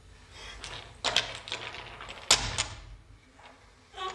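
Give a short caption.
A series of sharp knocks and clinks of small hard objects, about six of them, some ringing briefly after the strike.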